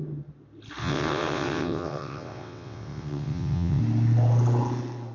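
Engine noise from a motor vehicle that starts about a second in, grows to its loudest around four seconds in, then fades away.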